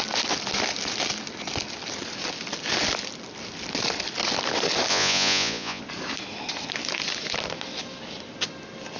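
Plastic packaging crinkling and rustling as a poly bubble mailer is cut open with scissors and a clear plastic bag is pulled out and handled: scattered sharp crackles, with a louder run of rustling about three and a half to five and a half seconds in.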